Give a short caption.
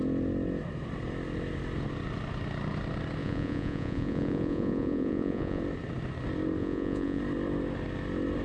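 Dirt bike engine being ridden hard, revving up and down continuously. The throttle closes briefly several times along the way.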